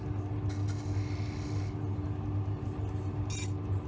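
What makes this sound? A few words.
wood lathe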